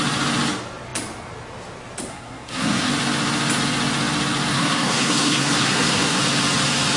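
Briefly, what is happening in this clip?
Small electric motors of a tabletop model factory running with a steady low hum that stops and restarts several times.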